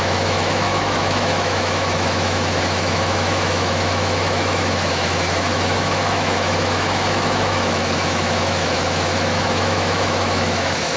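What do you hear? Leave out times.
Homemade single-cylinder, air-cooled bicycle engine running steadily on the bench without its cooling fan or shroud, kept going by feeding it fuel from a bottle.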